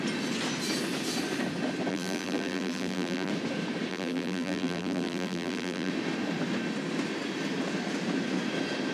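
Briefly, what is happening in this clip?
BNSF manifest freight train rolling past, a steady rumble of steel wheels on rail with scattered clicks as the wheels cross rail joints and a faint high whine over it.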